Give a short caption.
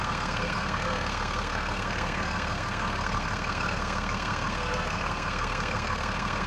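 Allis-Chalmers 7045 tractor's diesel engine idling steadily, heard close up.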